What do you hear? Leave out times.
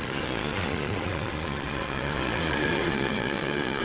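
A train running past on the track, its wheels clattering steadily over the rails.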